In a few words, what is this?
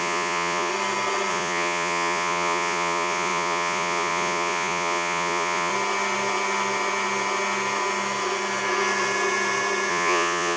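stand mixer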